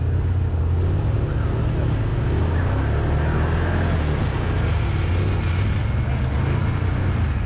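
Can-Am Outlander 1000 ATV's V-twin engine running steadily, a loud, even low drone.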